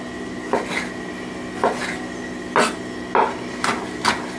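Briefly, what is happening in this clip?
Chef's knife cutting Roma tomatoes on an end-grain wooden cutting board.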